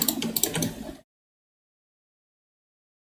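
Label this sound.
keyboard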